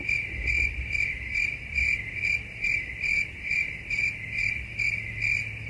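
Cricket chirping in an even rhythm, about two to three chirps a second, beginning abruptly just after the start.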